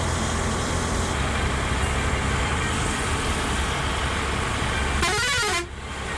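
Bus engine and road noise running steadily inside a moving bus on a highway. Near the end comes a short horn blast, about half a second long, with a wavering pitch.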